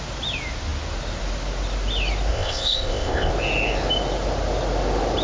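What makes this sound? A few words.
birds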